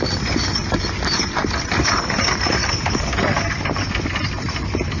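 Hoofbeats of a Percheron draft horse pulling a two-wheeled show cart across a dirt arena, a steady run of dull strikes at about two to three a second.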